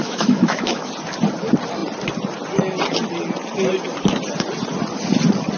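Football being kicked several times at irregular intervals, sharp knocks heard among faint shouts of players.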